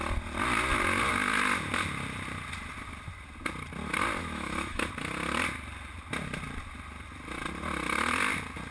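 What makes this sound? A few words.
dirt bike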